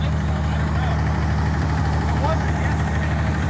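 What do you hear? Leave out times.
1930s White Superpower truck tractor's engine idling steadily, freshly started for the first time in 30 years.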